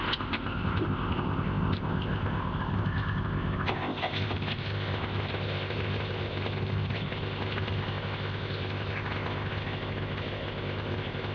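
Tractor engine running close up, loud and continuous. About three and a half seconds in, its steady hum changes abruptly to a rougher, more uneven chugging.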